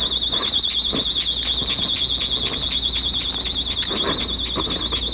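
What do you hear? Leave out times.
Two continuous high-pitched trills hold steady pitches throughout.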